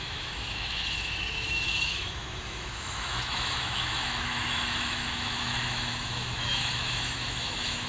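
IndiGo ATR 72-600 turboprop's engines and propellers running as the airliner moves along the runway. It is a steady drone with a hiss, and a low, even hum sets in about three and a half seconds in.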